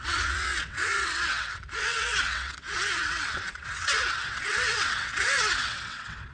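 The gearbox of a toy monster truck whirring as its wheels are spun by hand. It makes about seven harsh, grinding whirs in a row, each rising and then falling in pitch.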